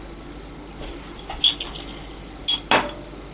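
A few light clicks and taps of small objects being handled and set down on a tabletop, in two small clusters, the sharpest near three seconds in.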